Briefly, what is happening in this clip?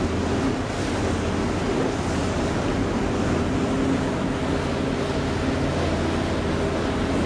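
Steady low drone of a boat engine with water washing, and wind buffeting the microphone.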